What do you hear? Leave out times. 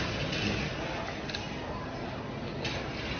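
Supermarket background noise: a steady low rumble with a general hubbub and a few faint clicks, as from shopping carts rolling nearby.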